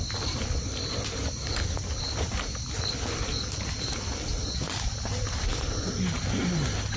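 Footsteps on dry leaves and twigs on a forest floor, irregular crunches and snaps as several people walk. Insects buzz steadily in the background with a high pulsing chirp.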